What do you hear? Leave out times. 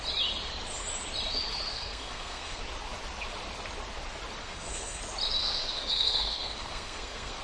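Birds chirping in short, high calls repeated throughout, over a steady background hiss.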